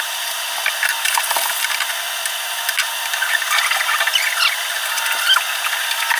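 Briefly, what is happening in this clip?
Hands working on a wooden desk: scattered clicks, taps and light crackling as a wood-grain covering sheet and loose wooden panels are handled. A few sharp knocks stand out.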